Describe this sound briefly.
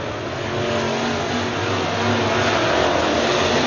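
A pack of dirt-track race cars running hard around the oval.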